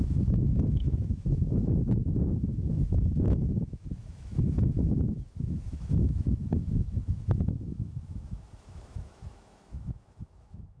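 Wind buffeting the microphone in irregular gusts, a loud low rumble, with grass rustling in it. It dies away over the last couple of seconds.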